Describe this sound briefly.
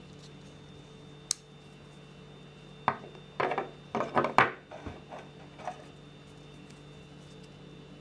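Sanrenmu GB-704 folding knife being worked by hand: metal clicks and snaps as its blade and tools are folded and locked.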